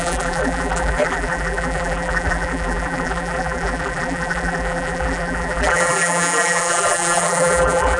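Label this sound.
winch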